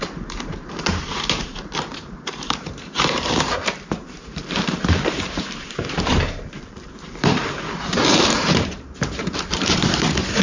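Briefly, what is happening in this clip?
A cardboard shipping box being unpacked: packing material crumpled and rustled in irregular crinkling bursts, with occasional sharp clicks and knocks as the contents are handled.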